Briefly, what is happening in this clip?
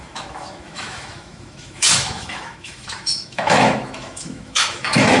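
Glass soft-drink bottles knocking and clinking as they are handled in plastic crates at a hand-operated bottling machine. The knocks are irregular, a few with a brief glassy ring.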